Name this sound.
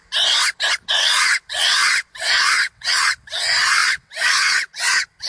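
predator call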